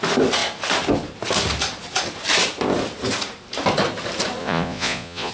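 Footsteps, about two a second, with a long cardboard box scuffing and bumping as it is carried.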